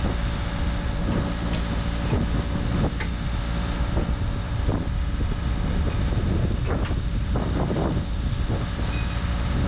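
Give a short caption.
Bobcat T66 compact track loader's diesel engine idling steadily, with wind buffeting the microphone.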